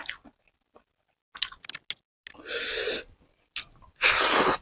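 Close-miked mouth sounds of eating squid in spicy sambal with rice by hand: short wet smacks and clicks, then two longer noisy sucking sounds, the louder one near the end as a handful goes into the mouth.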